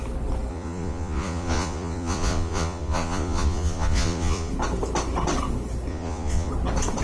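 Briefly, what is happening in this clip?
A person biting into and chewing a lettuce-filled tuna sandwich close to the microphone: irregular, closely spaced mouth clicks and smacks.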